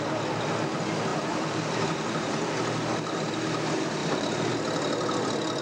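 Engines of old three-axle army trucks running steadily as the trucks drive past one after another.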